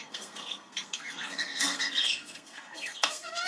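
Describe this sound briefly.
Caged small parrots, lovebirds and budgerigars among them, squawking and chirping in short scattered calls, with a few sharp clicks in between.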